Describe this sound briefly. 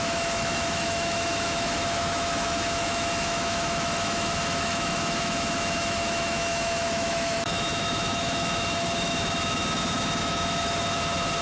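Helicopter cabin noise through an open door: turbine engine, rotor and rushing wind, steady and unbroken.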